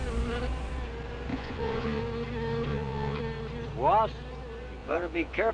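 A wasp swarm buzzing in a steady drone on an old film soundtrack, over a constant low hum. Brief voice-like sounds come in about three and a half seconds in and again near the end.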